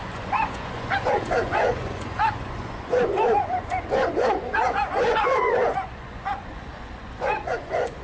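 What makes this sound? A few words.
dog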